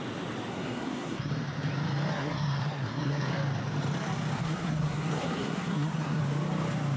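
A motorcycle engine running at low speed as the bike wades through floodwater, its note wavering up and down. It starts about a second in, after a steady rushing noise.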